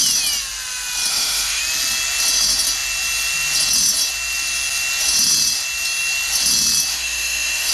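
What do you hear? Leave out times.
Cordless drill spinning a brake-cylinder hone inside the oiled bore of a small two-stroke scooter cylinder.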